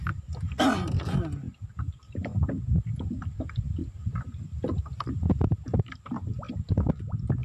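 Water slapping and gurgling against the hull of a small aluminium boat, with a low irregular rumble and frequent short knocks. A brief higher-pitched sound comes about half a second in.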